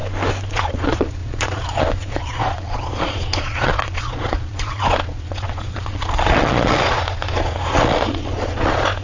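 Close-miked biting and crunching of soft, snow-like ice being chewed, a rapid run of crisp crunches with the loudest cluster about six and a half seconds in.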